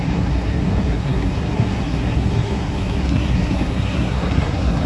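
Steady low rumble of city street traffic, with vehicle engines running at a distance.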